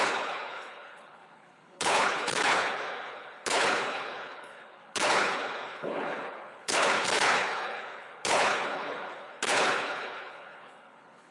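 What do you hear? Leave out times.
Springfield XD 9 mm pistol fired repeatedly in an indoor range, each shot a sharp crack with a long ringing echo. Roughly thirty shots, some single and some in quick strings of two to four.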